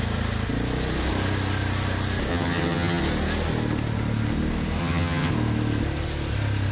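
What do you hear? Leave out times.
ATV engine running while riding a rough dirt trail, its pitch rising and falling again and again with the throttle.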